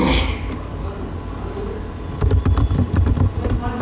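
Computer keyboard typing: a quick, uneven run of keystrokes starting a little over two seconds in. It follows a short, loud sound at the very start.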